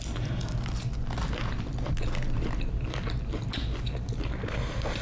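Close-miked chewing and biting of fried chicken wings: many small wet crunches and mouth clicks, with one sharper crunch a little before four seconds in.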